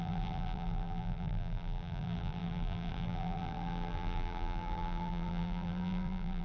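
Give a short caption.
Kawasaki Z750's inline-four engine heard on board under riding load.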